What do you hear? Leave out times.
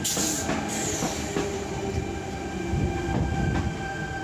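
Sydney Trains Tangara electric train running past along the platform.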